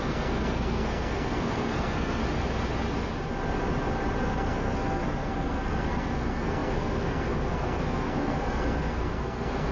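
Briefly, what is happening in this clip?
Wind buffeting the microphone on the deck of a moving ferry, over the steady drone of the ship's engines and the rush of its wake.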